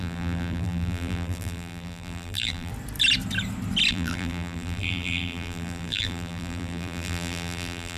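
Yellow budgerigars calling: a run of about five short, sharp squawks starting about two and a half seconds in, with a brief buzzy chatter in the middle, over a low steady background rumble.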